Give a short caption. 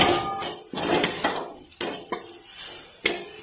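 Chillies, garlic and soy sauce sizzling in a hot wok while a flat metal spatula stirs and scrapes, with frequent clinks of metal on metal.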